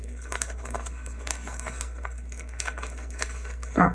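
Clear plastic binder sleeve pages crinkling and rustling faintly as photocards are slid into their pockets, with scattered light clicks and taps.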